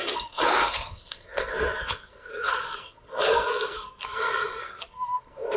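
A man breathing heavily as he walks uphill, one loud breath about every second, the strongest just over half a second in.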